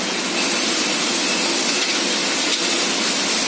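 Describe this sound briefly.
Starch mogul jelly candy production line running: a steady, even machine noise at a constant level, with faint high tones.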